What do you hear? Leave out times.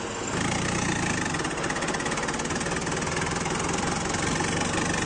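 Tractor diesel engine running steadily under way, heard from the driver's seat.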